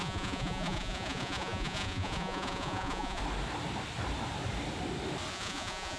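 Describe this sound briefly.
Self-serve car wash pressure-washer wand spraying caked mud off a pickup truck.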